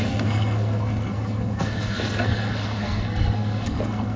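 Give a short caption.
Boat's outboard engine idling with a steady low hum, under wind on the microphone.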